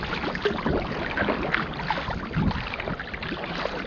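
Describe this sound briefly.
Sea kayak under way: a double-bladed paddle dipping and splashing on alternate sides and water rushing along the hull, with gusts of wind on the microphone.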